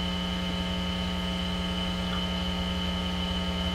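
Steady electrical hum in the recording: a low buzz with a stack of evenly spaced overtones and a thin higher whine over light hiss, holding level throughout.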